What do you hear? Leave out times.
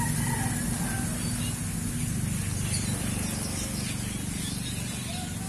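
A rooster crowing several times in the background.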